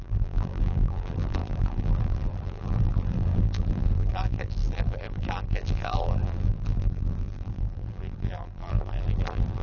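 Wind buffeting the microphone: a heavy, steady low rumble over the wash of choppy sea, with brief indistinct voices about four and a half to six and a half seconds in.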